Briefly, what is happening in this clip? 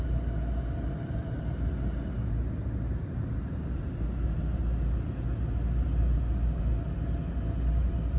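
Long Island Rail Road M9 electric multiple-unit train running steadily, heard from on board: a continuous low rumble of wheels on rail with a steady electric whine at a few fixed pitches from the traction drive.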